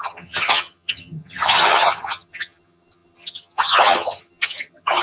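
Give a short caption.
Hands squelching and splashing in wet mud and shallow muddy water while groping for fish, a string of short, irregular squishes and splashes with brief silences between them.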